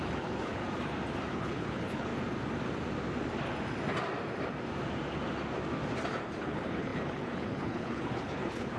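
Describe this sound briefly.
Steady noise of tracked excavators working and travelling, with a clanking, clickety-clack quality and a few scattered knocks.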